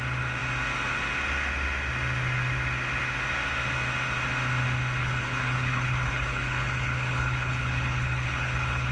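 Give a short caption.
Paramotor engine and propeller running steadily in level flight, a constant drone that holds the same pitch.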